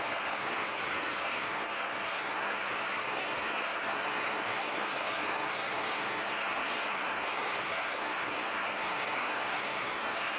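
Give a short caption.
Heavy rain falling steadily on trees and foliage.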